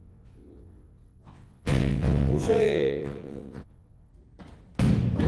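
A jokgu ball kicked hard twice, two sharp thuds about three seconds apart that echo in a large hall.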